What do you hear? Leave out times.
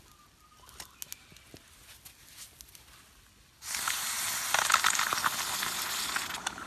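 Charcoal crackling and scraping with scattered sharp ticks as a stick rakes the glowing embers at the mouth of a clay furnace.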